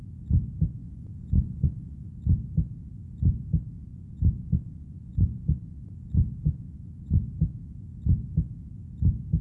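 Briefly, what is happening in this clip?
Heartbeat.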